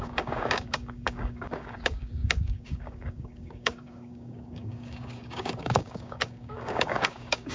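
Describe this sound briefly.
Footsteps crunching and scuffing on dry, gravelly dirt close to the microphone.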